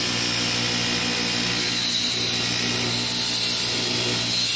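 A CNC wood copy lathe running steadily: a motor hum with a high hiss from the cutter shaving a spinning wooden blank. The hiss gets brighter about two seconds in.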